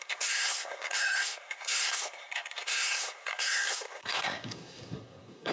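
Cordless electric screwdriver backing screws out of a TV main board: the motor whines in short pulses, about two a second, for several seconds. A couple of knocks follow as the tool is set down.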